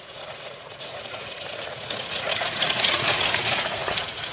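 Handcycle rolling past close by on a gravel track: tyres crunching on gravel with a fast clattering from the drive. It grows louder to a peak about two and a half seconds in, then fades a little.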